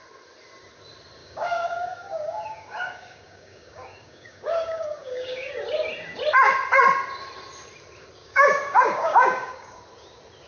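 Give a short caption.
A cur dog barking up at a squirrel it has spotted in the trees.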